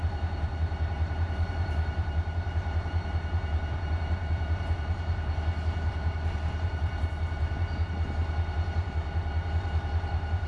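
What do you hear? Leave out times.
Diesel locomotive CSX 6142 idling loudly, a steady low drone with steady high tones above it, while the cars of a long mixed freight train roll past on the adjacent track.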